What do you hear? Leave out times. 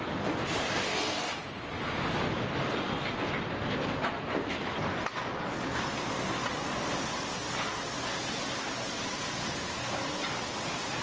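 Steady din of a car assembly line: machinery and conveyors running.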